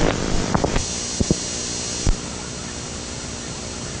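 The recording cutting off, with a few clicks in the first second, then a steady low electrical hum with faint high whistling tones from blank videotape, broken by one sharp click a little after two seconds.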